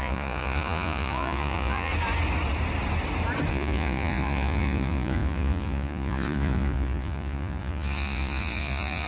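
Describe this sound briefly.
JR East E233-series Keiyo Line electric train pulling out of the station under a steady low rumble.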